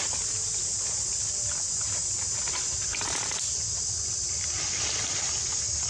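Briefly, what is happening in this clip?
Dry fallen leaves crackling and rustling in short bursts.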